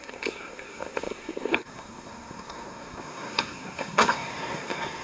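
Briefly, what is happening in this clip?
Skateboard wheels rolling over concrete with a series of sharp clacks and knocks of skateboards hitting the ground.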